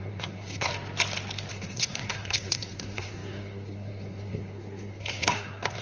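Crisp paprika tapioca crackers crackling and snapping as they are broken up by hand and dropped onto a salad, with light clicks from a plastic tub, over a steady low hum.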